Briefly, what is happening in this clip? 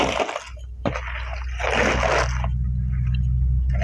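Fresh mustard greens crunching and squeaking as bare hands knead and squeeze them in a plastic basin to soften them for pickling.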